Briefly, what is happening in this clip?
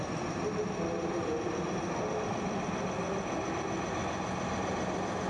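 Steady engine-like drone with a thin high whine over the general din of a busy indoor exhibition hall.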